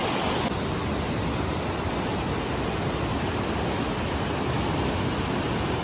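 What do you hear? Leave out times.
Steady rush of the fast, swollen Swat River churning through rapids.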